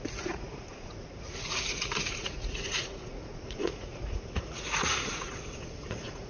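A dead tree branch being handled and dragged, its twigs and dry needles rustling and snapping, with footsteps on rocky ground. Scattered crackles and knocks, the loudest about four and a half seconds in.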